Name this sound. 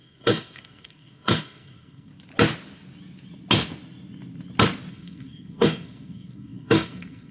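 sword chopping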